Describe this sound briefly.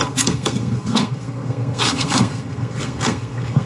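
A knife tip tapping and scraping on a plastic cleaning board as pin bones are trimmed from a fish fillet: a string of sharp, irregular clicks, about nine in all.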